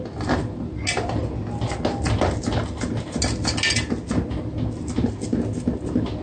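Hands pressing and rolling raw minced meat into long kebab shapes on a perforated stainless-steel tray: faint, irregular soft squishes with light taps and clicks against the metal.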